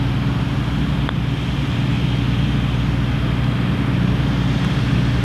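A steady, low engine drone runs throughout. About a second in comes a single sharp click: a putter striking a golf ball.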